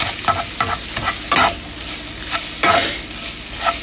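Slotted spatula scraping and pushing scrambled eggs and salami around a frying pan in irregular strokes, about six of them, over a faint frying sizzle.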